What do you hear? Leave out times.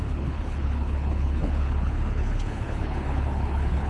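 Steady motor traffic on a busy city boulevard: vehicles passing in a continuous low rumble, with no single event standing out.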